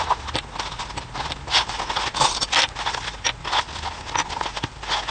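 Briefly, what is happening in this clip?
Red plastic sewing clips being unclipped and set down, making scattered faint clicks, with rustling from the fabric being handled.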